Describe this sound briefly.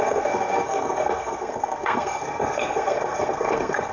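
Caraway seeds being ground with a pestle in a small ceramic mortar: scraping and grinding with irregular sharp clicks of the pestle against the porcelain, over a steady hum.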